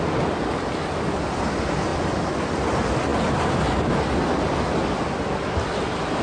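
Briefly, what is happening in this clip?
Soft ocean waves washing onto a beach.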